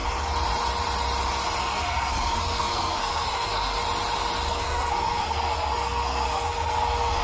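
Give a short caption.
Small handheld hair dryer running steadily, blowing air at wet cat fur: a rushing hiss over a steady motor whine.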